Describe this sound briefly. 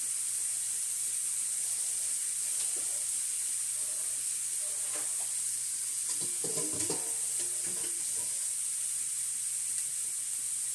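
Seasoned oxtail pieces searing on a cast-iron griddle: a steady sizzle and hiss.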